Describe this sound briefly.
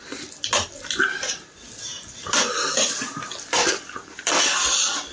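Eating rice and curry by hand from a steel plate: fingers squelching and scraping through the wet food against the metal, with wet chewing, as a string of short, sharp, irregular sounds.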